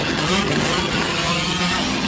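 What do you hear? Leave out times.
Motocross dirt bike engine heard up close from the bike itself, revving up and falling back again and again as the rider works the throttle through the gears and turns.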